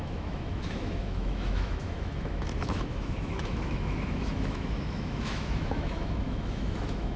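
Steady low rumble of a busy terminal hall, with a few faint clicks and knocks from people moving through the queue.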